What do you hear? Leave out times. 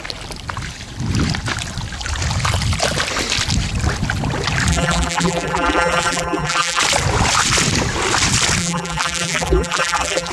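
Perch thrashing and splashing at the surface of shallow lake water, with a run of short, sharp splashes.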